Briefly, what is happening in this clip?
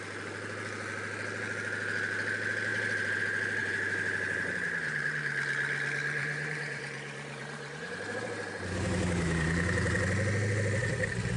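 Koenigsegg One:1's twin-turbocharged 5.1-litre V8 idling and revving in short blips, with a high whistle rising and falling above the engine note.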